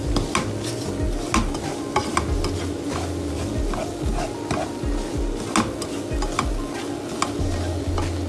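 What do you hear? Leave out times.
A spatula stirring and scraping semolina cooked in butter around a non-stick pan.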